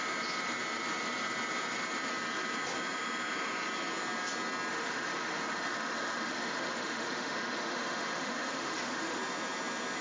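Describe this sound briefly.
Sony BVH-3100 one-inch Type C video tape recorder starting up: two or three clicks.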